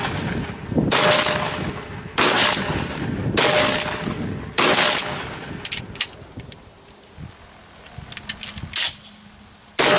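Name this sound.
shotgun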